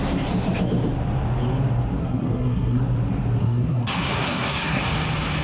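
Truck diesel engine working steadily under load as an IVECO X-Way tractor pulls a 30-tonne tipper trailer off from a stop on mud, with the trailer's SAF Intra-Trak hydraulic axle drive engaged. The sound turns suddenly brighter and hissier about three and a half seconds in.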